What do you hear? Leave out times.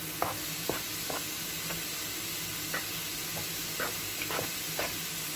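A metal spoon stirring thick liver batter, with flour and eggs being worked in, in a bowl.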